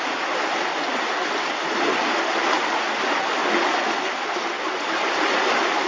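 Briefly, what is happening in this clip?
Steady, even rushing noise with no distinct events, like the background hiss of an outdoor recording.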